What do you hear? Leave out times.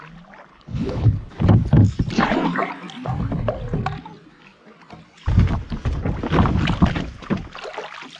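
Canoe on the water: irregular paddle splashes and water against the hull. It comes as a series of short segments that start and stop abruptly.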